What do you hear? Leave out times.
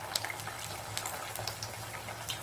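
Potato vadas frying in hot oil in a pan: a steady sizzle full of small crackles and pops.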